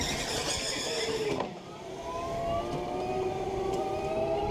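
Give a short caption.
Electric go-kart at speed, heard on board: the motor's whine rises and falls with speed.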